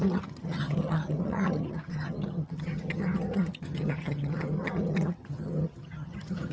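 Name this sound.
cat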